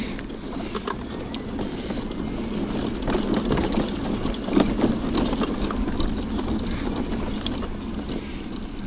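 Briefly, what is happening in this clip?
Mini Crosser electric off-road mobility scooter riding over a sticky, bumpy mud track: a steady low rumble of tyres and chassis, broken by frequent small knocks and rattles from the bumps, with wind buffeting the microphone.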